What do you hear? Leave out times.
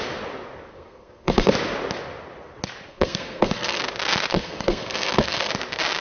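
Zena Colour Box 100-shot compound fireworks cake firing.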